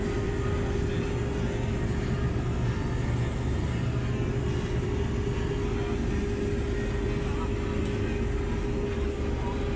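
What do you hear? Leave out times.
Case IH 5088 combine heard from inside its cab while harvesting soybeans: the engine and threshing machinery running in a steady, loud drone with a steady hum over it.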